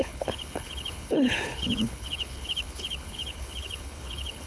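Night chorus from a rice paddy: a high chirp in short rapid groups, repeating steadily. About one and a half seconds in comes a short, louder low sound that falls in pitch, with a few light clicks before it.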